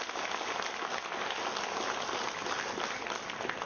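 Audience applauding, a dense steady clapping from many hands, easing off near the end.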